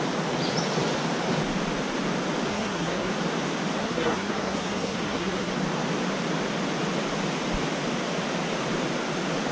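Shallow mountain creek running over a rocky bed in riffles: a steady, even rush of water.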